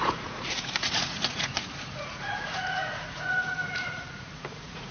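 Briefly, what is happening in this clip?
Crackling and rustling of steps through dry fallen leaves and grass.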